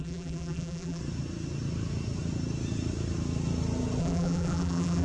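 A motorbike engine running steadily at low revs, growing gradually louder over the last two seconds or so.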